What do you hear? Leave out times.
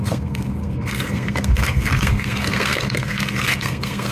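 Gift packaging being unwrapped by hand.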